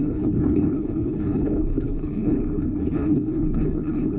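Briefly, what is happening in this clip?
Ultra4 rock-racing buggy's engine running loudly under load on a rocky trail, revving up and down.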